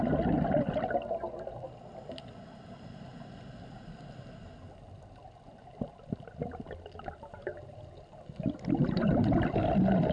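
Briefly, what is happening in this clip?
Scuba diver breathing through a regulator underwater.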